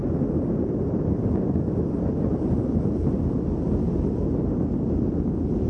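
Steady low rumble of wind buffeting the microphone on a ferry's open deck, mixed with the ship's engine running as it pulls away from the berth.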